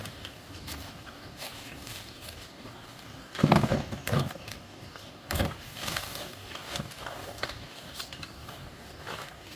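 Footsteps and rustling through dry leaf litter and leafy undergrowth as plants are pushed aside and pulled, in irregular crackles, with a louder thump and rustle about three and a half seconds in.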